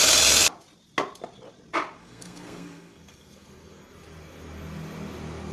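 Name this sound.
angle grinder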